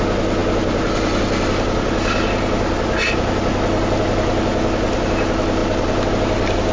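A car engine idling with a steady low hum, heard from inside the car, with a faint tick about three seconds in and another near the end.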